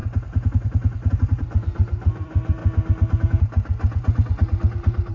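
Quad bike engine running with an even, fast beat as the bike moves along.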